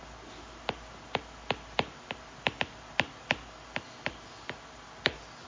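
A stylus tip tapping and clicking on a tablet's glass screen while writing by hand. The clicks are sharp and irregular, two or three a second, with a short pause about four and a half seconds in.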